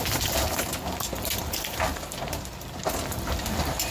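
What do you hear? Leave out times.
Pickup truck engine running at a low, steady rumble as it crawls up a rocky track, with loose stones crunching and cracking under the tyres.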